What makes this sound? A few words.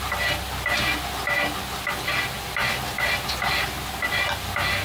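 knife scraping wood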